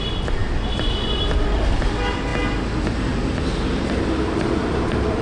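Road traffic with car horns tooting briefly, under a knife tapping on a cutting board about twice a second as onions are sliced thin.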